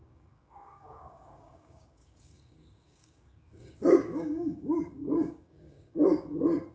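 Dog barking: a quick run of about four barks starting some three and a half seconds in, then two more near the end.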